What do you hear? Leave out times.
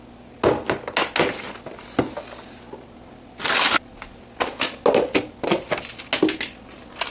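Clear plastic food storage boxes and their lids being handled, snapped shut and set down, with crinkling of thin plastic packaging such as a strawberry punnet: many irregular clicks, knocks and rustles.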